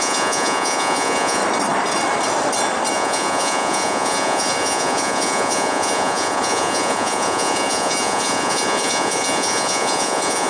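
Rapid, regular ringing, about four strikes a second with a steady metallic ring, over an even background hiss: a railroad grade-crossing bell sounding for an approaching Long Island Rail Road train.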